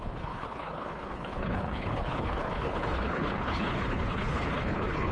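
Heavy truck engine running steadily, getting louder about one and a half seconds in and then holding.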